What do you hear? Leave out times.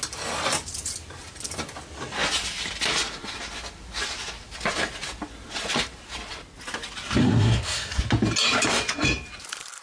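Paper template being cut with a knife along a steel ruler in short sharp strokes.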